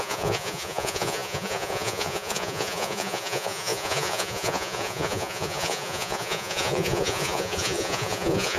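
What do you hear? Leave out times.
Wind rushing over the microphone and choppy water splashing against a small boat's hull, with many irregular short knocks and slaps and a few low gusty rumbles.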